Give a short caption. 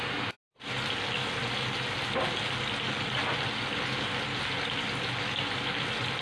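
Chicken drumsticks and thighs sizzling steadily in hot oil in a frying pan, with fine crackling, as they are half-cooked before baking.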